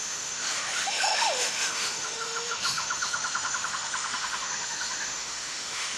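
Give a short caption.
Outdoor nature ambience: birds giving repeated rapid trills and short calls over a steady, high-pitched pulsing insect buzz.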